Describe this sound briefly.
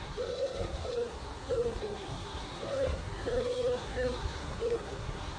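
A pigeon cooing in repeated phrases of several short, low notes, with a few faint higher chirps.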